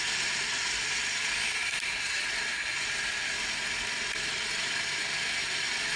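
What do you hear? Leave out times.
A 390 cc four-stroke rental kart running at speed, heard from on board as a steady engine-and-wind rush.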